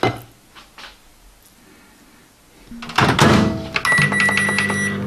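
A few light clicks of a metal spoon against a plastic tub, then a microwave oven's door is shut with a loud thunk about three and a half seconds in. A beep follows, and the microwave starts running with a steady hum.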